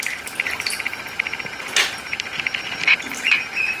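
Indian Runner ducklings trilling: a fast, even run of soft high peeps, ending in a few short rising peeps. A few sharp clicks from the tub, the loudest about two seconds in.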